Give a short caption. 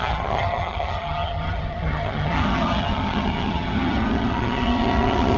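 Naturally aspirated 5-litre V12 (Toyota 1GZ-FE based) in a Nissan S14 drift car, revving hard through a drift with tyre noise underneath.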